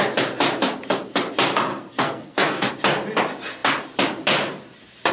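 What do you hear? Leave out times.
Boxing gloves striking focus mitts in fast combinations.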